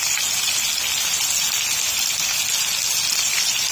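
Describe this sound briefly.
Masala-coated fish pieces frying in butter in a pan.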